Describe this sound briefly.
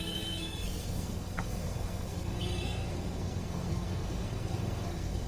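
Busy street traffic with a steady low rumble and vehicle horns honking.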